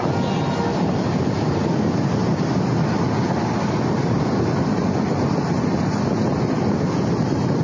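Steady rush of wind and running noise from a moving vehicle, with wind buffeting the microphone.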